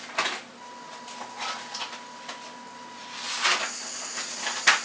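Small electric motors of an Arduino-driven test rig, a stepper motor and a geared DC motor, running: a steady high whine starts about half a second in, then a louder, noisier running sound takes over, with a sharp click near the end.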